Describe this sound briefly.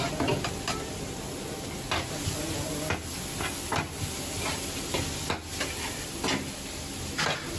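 Chopped meat sizzling on a wide, shallow round tantuni pan while a metal ladle scrapes and knocks against the pan as it is stirred.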